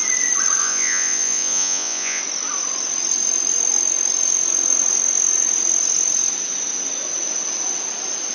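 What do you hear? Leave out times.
Insects trilling in one steady high-pitched drone, with faint short chirps scattered through it.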